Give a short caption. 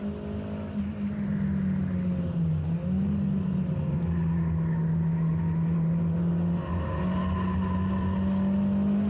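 Honda Integra DC5's four-cylinder engine heard from inside the cabin while lapping a circuit.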